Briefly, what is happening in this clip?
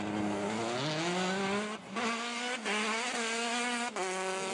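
Several rally cars in turn, among them a Citroën DS3 and a Škoda Fabia R5, engines revving hard and rising and falling in pitch through gear changes as they brake, corner and accelerate past, with tyre squeal at times.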